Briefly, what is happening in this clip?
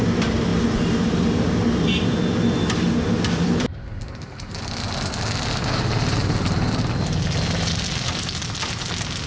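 Potato chips sizzling in a large iron kadai of hot oil, a continuous hiss, with the perforated metal skimmer stirring through them.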